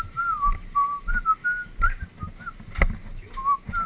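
A person whistling a wandering tune of short held and sliding notes, over the low rumble and bumps of mountain bikes rolling across paving, with one sharp knock about two and a half seconds in.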